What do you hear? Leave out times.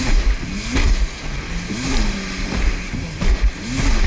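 Jet ski engine running through rough swell.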